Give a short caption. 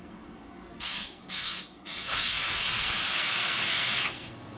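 MIG welder tacking a round steel patch into a shaved door-handle hole in a car door.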